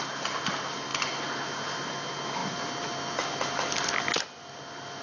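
A few scattered sharp clicks, then a quick run of four about three and a half seconds in, the last one the loudest.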